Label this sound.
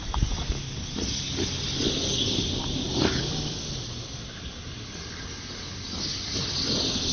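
rustling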